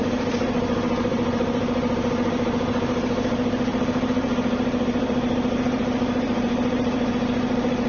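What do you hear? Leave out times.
3 HP ELGI electric-motor reciprocating air compressor, freshly serviced with new oil and filter, running steadily with an even hum as it pumps up the tank.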